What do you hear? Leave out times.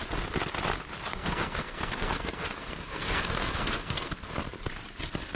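Rain falling on a small tent's fabric, heard from inside the tent as a dense stream of small drop ticks.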